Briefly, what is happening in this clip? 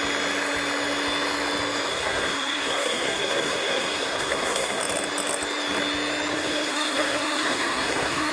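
Electric kitchen mixer running steadily at one speed, beating eggs one at a time into the batter, a constant motor whir with a steady whine.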